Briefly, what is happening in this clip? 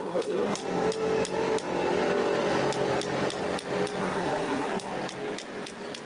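Hammer tapping on the back of a blade held against a bull's hoof, cutting away the overgrown horn.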